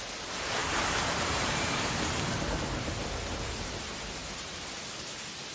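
Sea wave breaking: a rush of surf swells about a second in and dies away by about four seconds, over steady sea noise.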